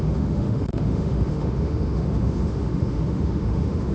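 Steady low rumble of a jet airliner's cabin noise: engine and airflow noise heard from inside the passenger cabin.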